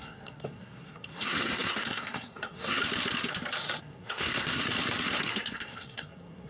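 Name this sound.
pull-start engine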